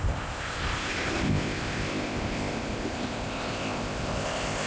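Ocean surf breaking and washing up a sandy beach, a steady rushing wash that grows louder about half a second in.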